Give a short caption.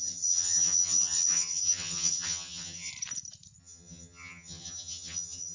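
Hooves of a small Punganur bull clopping irregularly on a dirt path as it is led on a rope, with light jingling.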